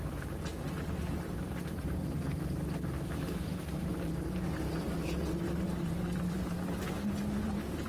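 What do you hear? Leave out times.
Chicken simmering in Coca-Cola sauce in a wok, the liquid boiling down, with scattered small ticks of bursting bubbles over a steady low hum.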